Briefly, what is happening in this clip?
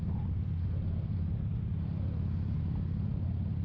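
2007 Harley-Davidson Sportster 883 Custom's air-cooled V-twin engine running steadily at cruising speed, heard from a helmet chin mount.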